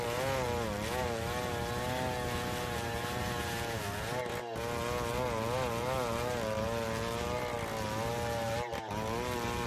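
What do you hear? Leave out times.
Two-stroke chainsaw running at full throttle while ripping lengthwise through a log of pule wood to slab out planks. The engine pitch wavers up and down continuously as the chain bites and the load shifts.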